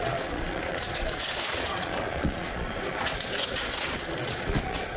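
Foil wrapper of a Panini NBA Hoops trading-card pack crinkling and tearing as the pack is opened, with cards sliding against each other. The crinkling comes in several uneven bursts.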